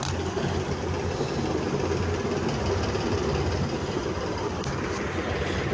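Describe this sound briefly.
Steady low background rumble.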